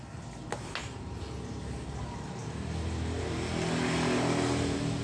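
Two light clicks about half a second in, then audio from a smartphone starting to play through a homemade power amplifier, swelling in with steady low tones and a hiss as the track begins.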